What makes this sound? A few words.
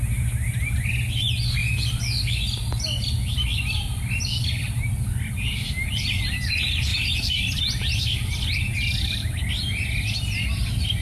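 birds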